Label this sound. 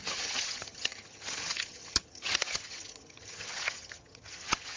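footsteps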